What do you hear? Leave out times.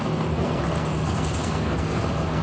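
Rubber-tyred Montreal metro train picking up speed and running through the tunnel: a loud, steady rumble and rush inside the car.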